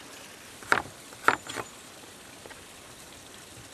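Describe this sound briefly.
Knife strokes on a wooden cutting board: single sharp knocks at irregular intervals, sometimes two or three close together, as vegetables are sliced.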